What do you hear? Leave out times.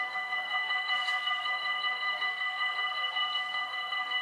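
Dutch automatic level-crossing warning bells ringing steadily with a fast, even ringing of several fixed tones. The crossing is closed: the barriers are down and a train is approaching.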